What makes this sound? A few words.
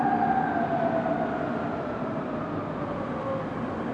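fire engine siren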